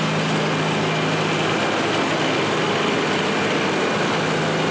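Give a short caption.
The small engines of several garden tractors running as the tractors drive slowly past one after another.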